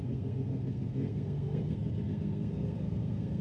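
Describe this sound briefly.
Prostock pulling tractor's diesel engine under full load on the sled. The engine speed climbs, holds.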